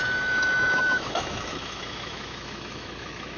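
Car parking-sensor warning tone held as one continuous high beep, the solid tone that signals an obstacle very close. It cuts off about a second in, and a single click follows.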